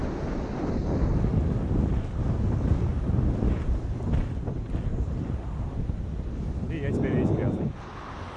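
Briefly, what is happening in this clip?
Wind buffeting the microphone of a GoPro action camera carried on a moving mountain bike, mixed with road and traffic noise.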